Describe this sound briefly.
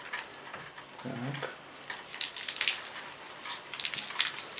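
Thin plastic Fanta bottle label crinkling and crackling as it is peeled off a soft gelatin jelly.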